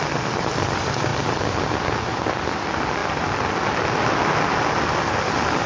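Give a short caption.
Heavy rain pouring down steadily, a loud even wash of rain.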